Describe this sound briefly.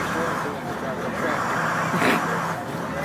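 International DT466 diesel engine of a 2006 IC CE school bus idling steadily, heard from inside the bus cabin.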